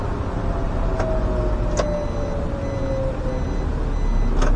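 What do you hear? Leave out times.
SOR CN10.5 bus under way, heard from on board: the diesel engine and drivetrain give a steady low rumble with a whine that falls slowly in pitch. A few sharp knocks and a burst of rattling come from the body.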